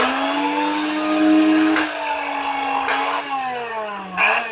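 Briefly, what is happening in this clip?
National Omega blender's motor running with no jar fitted, its drive coupling spinning, switched on and off with its push buttons in three runs. The first is brief.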